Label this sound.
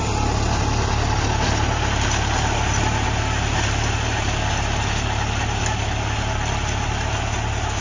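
tractor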